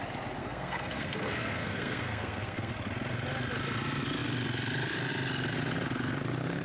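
Engines of small off-road cars running as they drive slowly past on a dirt track: first a Lada Niva close by, then a Suzuki 4x4. The engine sound is steady and gets a little louder about half a second in.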